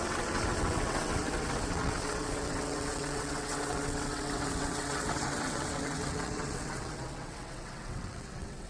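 Helicopter flying low overhead, its rotor and engine running steadily and slowly getting quieter over the last few seconds as it moves away.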